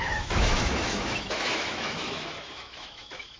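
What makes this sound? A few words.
engine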